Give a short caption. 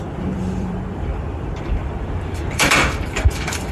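A few sharp metallic clicks and taps.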